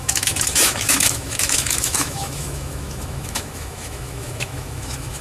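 Thin plastic packaging sleeve crinkling and tearing as it is pulled open by hand: a quick run of sharp crackles over the first two seconds, then only faint rustles and ticks.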